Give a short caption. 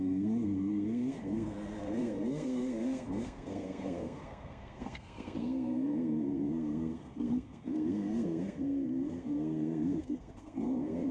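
Enduro dirt bike engine revving hard under load, the pitch rising and falling quickly with short breaks as the throttle is worked over rough forest ground.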